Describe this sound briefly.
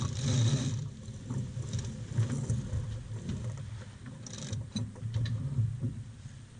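Wind buffeting the microphone on a sailing yacht under way, a gusting low rumble.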